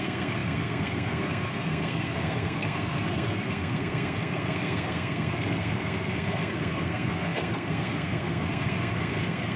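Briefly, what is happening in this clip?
Steady rushing noise of stir-frying over a gas burner, as a wooden spatula tosses rice vermicelli in a wok, with a few light knocks of the spatula against the pan.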